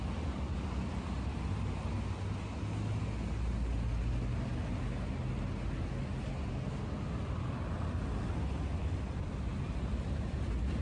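Steady traffic on a busy wet city avenue: cars and vans passing, with a low engine rumble and tyre noise on the wet road.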